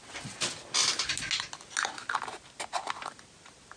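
Light handling noises: rubbing and rustling with several sharp clicks and taps, the loudest about a second and a half and two seconds in, as fingers are wiped and small glass jars of gilding wax are picked up and set aside.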